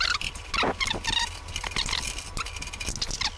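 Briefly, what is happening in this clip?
Screwdriver backing screws out of the legs on a stainless steel brewing-unit base: a run of small clicks, scrapes and short squeaks from the screws and parts being handled close up.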